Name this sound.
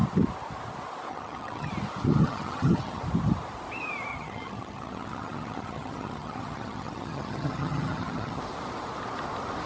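wind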